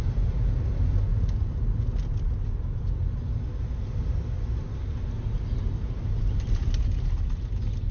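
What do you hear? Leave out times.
Car driving at low speed, its steady low road and engine rumble heard from inside the cabin.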